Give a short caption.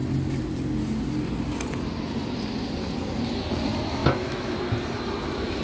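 Street traffic: a passing car's engine hum and tyre noise.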